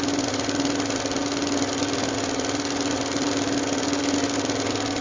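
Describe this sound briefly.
Industrial embroidery machine stitching at a steady pace with a constant hum.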